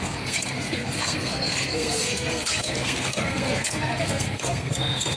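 Busy fish market din: a steady background of voices with frequent sharp clinks and knocks from fish cutting on a wet block.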